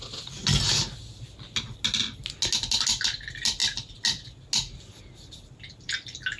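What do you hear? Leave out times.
Scattered light clicks and taps of small painting tools and pots being handled on a hobby desk.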